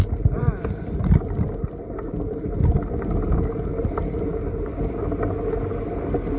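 Bicycle pedicab bumping along a rough dirt track, with irregular low thumps and rattles over a steady hum.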